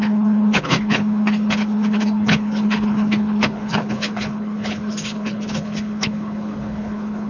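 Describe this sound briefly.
Wire-feed welder striking short welds.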